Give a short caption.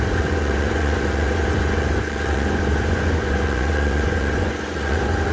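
Toyota 1HZ 4.2-litre inline-six diesel, freshly rebuilt, idling steadily while it is run up to temperature.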